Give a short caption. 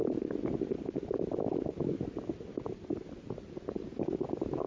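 A stomach growling and gurgling in irregular rumbles that swell and fade.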